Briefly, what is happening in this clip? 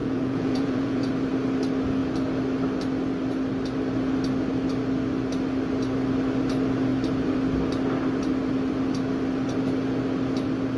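Drilling rig floor machinery running: a steady, loud mechanical hum with a constant low tone and faint, evenly spaced ticking over it.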